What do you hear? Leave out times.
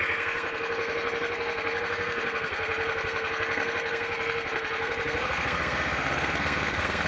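Motor Sich walk-behind tractor engine idling steadily.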